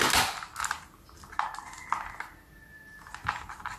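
Hard plastic clicks and knocks of a Xiaomi spray bottle being handled as its trigger head is fitted onto the bottle: a cluster of louder clicks at the start, then scattered light taps.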